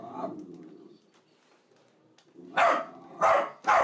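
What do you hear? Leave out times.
Small terrier barking repeatedly in alarm at a vacuum cleaner it is scared of.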